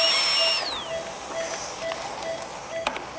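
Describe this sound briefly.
High-speed dental air-turbine handpiece running with a high, slightly wavering whine and a steady hiss while cutting a primary tooth for a crown prep.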